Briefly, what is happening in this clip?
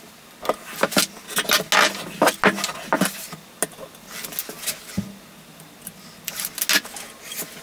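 Clicks and tape noises from wooden strips being handled and taped to a block.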